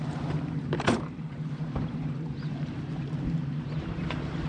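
Boat motor running steadily, with a few light clicks and one louder knock about a second in.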